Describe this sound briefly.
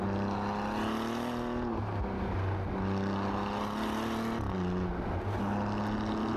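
Alfa Romeo Giulia Quadrifoglio's twin-turbo V6 accelerating hard through the gears.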